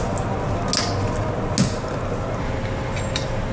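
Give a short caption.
A handful of light clicks and taps from hands working plastic parts and clips inside a car door around the window regulator.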